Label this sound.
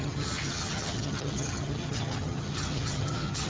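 shadow puppet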